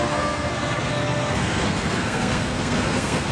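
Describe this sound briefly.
CN diesel freight locomotive passing close.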